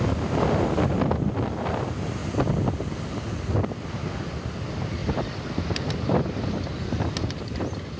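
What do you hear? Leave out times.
Wind buffeting the microphone of a handlebar-mounted camera on a moving bicycle.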